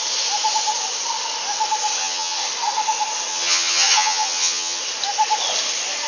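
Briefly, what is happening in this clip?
A bird calling.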